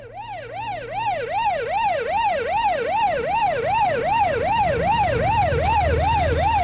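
Police vehicle siren wailing in a fast, even up-and-down warble, about three rises and falls a second, with a low rumble underneath.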